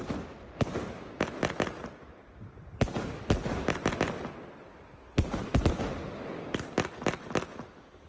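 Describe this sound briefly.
Lesli Prezident Piro, a 25 mm, 144-shot fireworks cake, firing its shells upward in rapid salvos.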